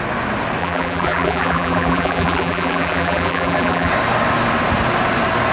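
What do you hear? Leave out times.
Arno Ultra Silence Force VD40 40 cm fan on medium speed.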